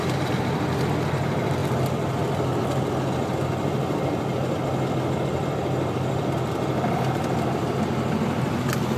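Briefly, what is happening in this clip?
Car engine and road noise heard from inside the cabin while driving slowly: a steady low hum.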